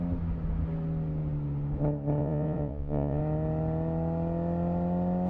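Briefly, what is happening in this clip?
Toyota GT86's 2.0-litre flat-four engine heard from inside the cabin, worked hard around the track.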